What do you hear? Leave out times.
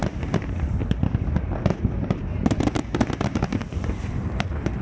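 Large aerial fireworks display.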